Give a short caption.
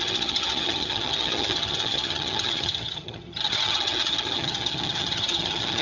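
A brand-new electric radiator fan from a late-1990s Nissan Quest, wired to a battery through a relay, buzzing and rattling loudly without spinning up: the motor doesn't catch.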